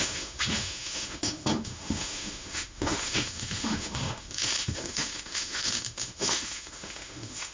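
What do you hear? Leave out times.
Parcel packaging being opened by hand: packing tape ripping and plastic wrapping crinkling, irregular rustling with many short sharp clicks.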